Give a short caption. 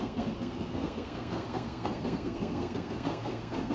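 CPTM series 8500 electric multiple unit pulling out of the station.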